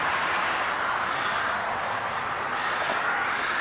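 Steady background hiss, even throughout with no distinct knocks, clicks or tones.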